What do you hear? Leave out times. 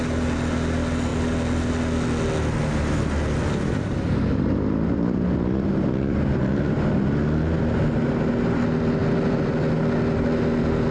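ATV engine running under way, steady for long stretches.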